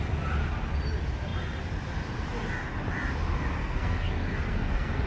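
City street traffic: a steady low rumble of passing cars and motorbikes, with a few short high calls or squeaks on top.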